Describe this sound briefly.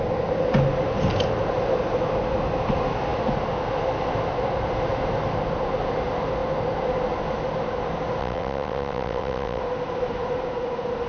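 A vehicle running steadily: a constant hum over an even noise.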